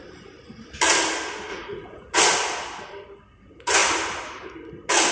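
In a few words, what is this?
air rifle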